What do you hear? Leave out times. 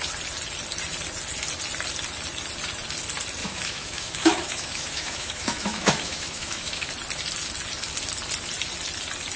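Chicken pieces and grated coconut frying in plenty of oil in a wok.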